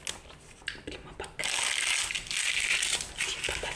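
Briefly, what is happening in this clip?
A paper fries bag being crumpled up in the hands: light rustles first.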